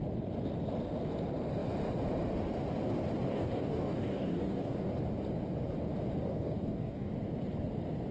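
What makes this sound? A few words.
surf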